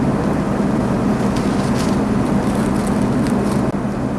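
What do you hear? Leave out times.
Steady low hum and rumble of room noise, with a few faint crackles of dry rice straw being pulled apart as a straw-wrapped natto bundle is opened.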